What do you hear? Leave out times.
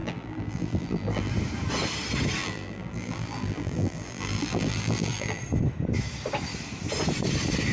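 Indian Railways passenger coaches of the departing Saurashtra Janata Express rolling past, wheels thumping and clattering over rail joints with intermittent higher-pitched wheel squeal.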